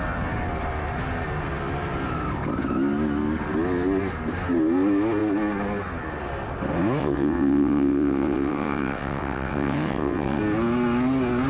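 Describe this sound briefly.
Motocross bike engine revving hard and dropping off again and again as it is ridden around a dirt track, the pitch rising through each gear and falling on each throttle-off, heard from the rider's own helmet camera.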